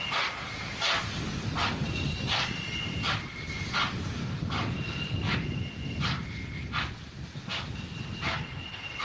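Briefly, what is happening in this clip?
Norfolk & Western J-class 611 steam locomotive at close range.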